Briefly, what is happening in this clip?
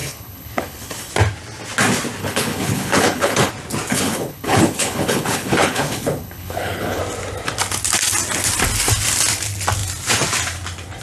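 Trading card pack wrappers crinkling and tearing open, with the cards being handled: a steady run of short, irregular rustles and clicks.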